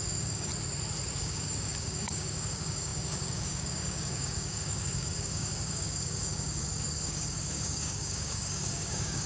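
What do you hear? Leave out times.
Steady, high-pitched drone of an insect chorus over a low steady rumble, broken by a few sharp clicks.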